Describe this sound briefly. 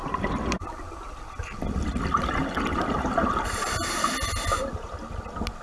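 Scuba diver breathing underwater through a regulator.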